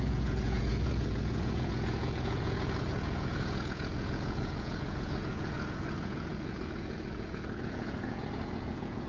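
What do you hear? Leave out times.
Class 37 diesel locomotive 37510.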